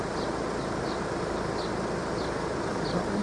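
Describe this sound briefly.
Steady outdoor background noise.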